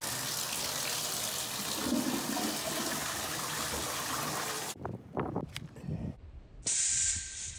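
Toilet flushing, water rushing into and down the bowl for about five seconds before cutting off abruptly: a test flush of a toilet whose drain line has just been cleared. Then a few scattered knocks and a short, loud hiss near the end.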